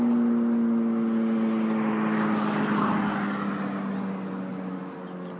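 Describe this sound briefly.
Kawasaki ZX6R inline-four engine through an M4 GP slip-on exhaust holding a steady high note that slowly drops in pitch and fades.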